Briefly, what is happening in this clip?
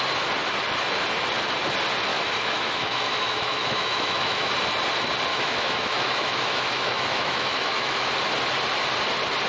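Steady rush of wind and road noise on a motorcycle-mounted action camera's microphone while riding at a constant pace, with the Yamaha MT-09 Tracer's inline-three engine running underneath.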